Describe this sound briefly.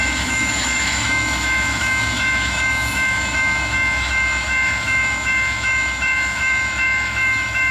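BNSF freight train's rear diesel locomotives rumbling past and pulling away, with wheel and rail noise.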